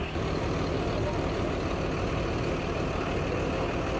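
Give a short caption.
Coach bus engine idling, a steady low hum with street noise around it.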